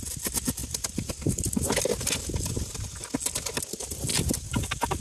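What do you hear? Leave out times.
Hand work under a UTV's frame: irregular small clicks and knocks of metal parts and hardware.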